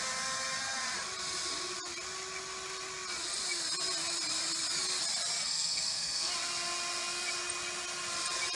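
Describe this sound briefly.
Huina 580 RC excavator's motors whining in short runs as the boom and arm are worked, each run starting and stopping with pitch that steps up and down as the functions change.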